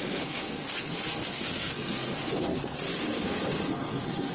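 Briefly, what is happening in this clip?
Wind buffeting the microphone: a steady rushing noise that swells and eases in gusts.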